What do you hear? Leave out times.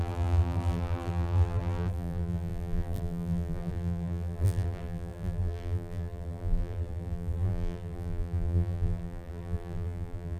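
Tram running along rough, worn interurban track.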